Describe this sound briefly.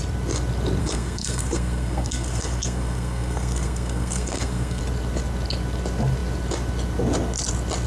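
Close-miked eating sounds: wet chewing and crisp crunches of fried rice, fried chicken and raw green bird's eye chilli, with spoon and fork now and then clinking and scraping on a ceramic plate.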